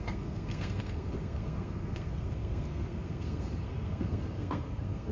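Cucumber sambar boiling hard in a pot, a steady bubbling rumble, with a few light clicks as a spatula stirs it.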